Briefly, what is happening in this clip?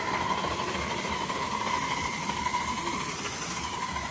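Miniature vertical-boiler steam locomotive running along the track.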